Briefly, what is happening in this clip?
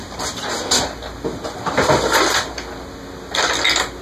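Kitchen clatter.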